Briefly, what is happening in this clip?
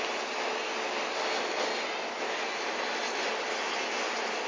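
Cabin noise of a Higer 6856 bus running at about 120 km/h: engine, tyre and wind noise blended into a loud, steady rush.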